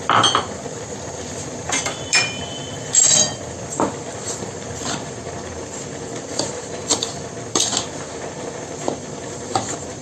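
Steel spoon stirring a dry flour-and-sugar mix in a ceramic bowl: irregular scrapes, taps and clinks of metal against the bowl, the loudest about three seconds in, a couple of them ringing briefly.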